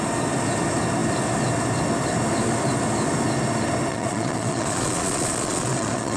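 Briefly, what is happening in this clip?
Mil Mi-8 helicopter's two turboshaft engines and rotor running steadily, heard from aboard during low flight: a dense, loud rumble with a high, steady turbine whine over it.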